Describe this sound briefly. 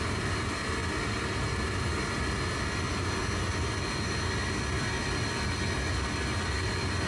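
Bissell vacuum cleaner running steadily with its hose off, a constant rush of air and motor whine heard through a closed door. It is being left to idle so that dust loosened by the cleaning blows out.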